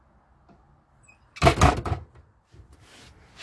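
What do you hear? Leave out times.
Small cabinet doors with brass catches being handled.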